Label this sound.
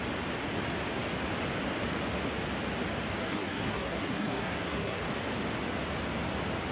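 wind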